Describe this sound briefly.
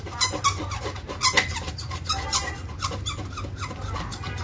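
A blade held in a clamp scraping old polarizer film and glue residue off an LCD panel's glass, in faint, short, squeaky scratching strokes that come in uneven runs.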